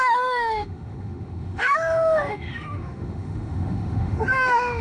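A black-and-white cat meowing three times in long, drawn-out meows, with a low steady rumble of the car underneath.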